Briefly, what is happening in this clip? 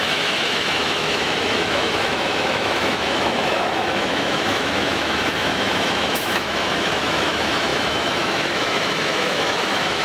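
Steady mechanical running noise of a PTP 260 CNC woodworking drilling machine at work, mixed with the din of a busy machinery hall.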